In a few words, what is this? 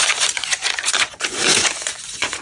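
paper pages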